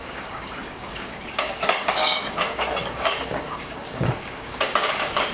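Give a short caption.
Metal utensil scraping and clinking against dishes and a glass cake stand while cream is spread over cake layers, in several short clusters of clicks and scrapes with quieter gaps between.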